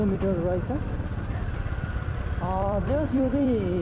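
Motorcycle engine running steadily while riding along a road, a continuous low rumble, with a voice talking over it at the start and again near the end.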